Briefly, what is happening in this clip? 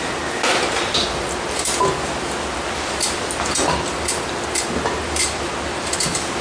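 Knife cutting coconut meat into small chunks: a string of faint, irregular clicks and knocks.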